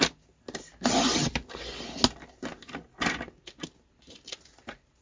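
Paper and craft tools handled on a desk: a sliding rub about a second in, among scattered light clicks and taps.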